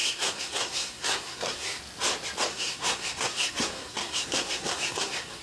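Quick puffs of blown air, about four a second, blowing loose sand out of the cavity of a sand mold for a flywheel casting.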